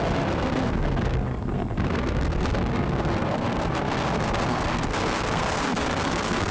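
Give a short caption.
Mazda 323F BA rally car's 1.5-litre four-cylinder engine driven hard, heard close to the front left wheel with heavy wind buffeting on the microphone and tyre noise.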